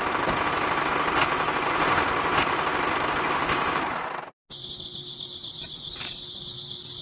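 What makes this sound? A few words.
toy motor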